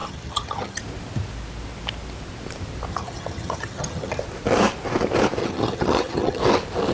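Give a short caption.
Close-up crunching and chewing of crackers.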